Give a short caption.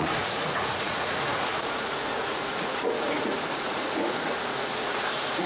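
Restaurant kitchen work.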